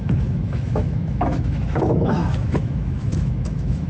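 A few scattered knocks and clatters of archery gear being handled and set down on the wooden deck of a woodshed. The loudest clatter comes about two seconds in.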